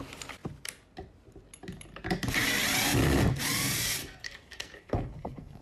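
Cordless drill-driver backing out the screw that holds a garage door keypad to a wooden board, running for about two seconds starting a little over two seconds in, with a few handling clicks around it.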